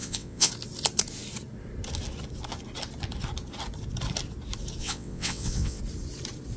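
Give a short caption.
Scattered light clicks and rustles of trading card packs, cards and tin parts being handled.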